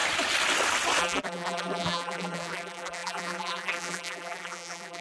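Shallow stream water splashing and sloshing as a person wades and pushes a large metal basin through it. Loud for about a second and a half, then it cuts off abruptly to a quieter, steady wash of running water.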